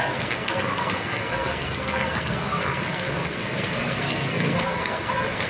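A dog eating from a stainless steel bowl: faint chewing and licking with scattered small clicks.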